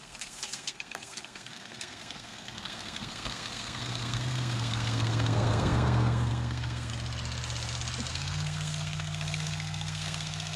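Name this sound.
vehicle engine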